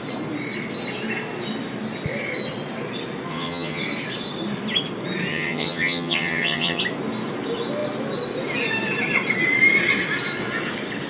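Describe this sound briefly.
A horse neighing several times, each whinny a loud, fluttering call, with small birds chirping steadily in the background.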